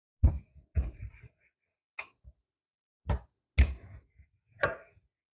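Wooden rolling pin knocking and rolling on a floured countertop as dough is rolled out flat: a string of irregular thuds and knocks.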